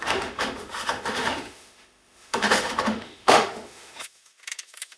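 A plastic hub cap being pressed and snapped onto a lawnmower wheel: rattling and clicking of plastic against the wheel, with the loudest knocks about two and a half to three and a half seconds in, then a run of faint clicks near the end.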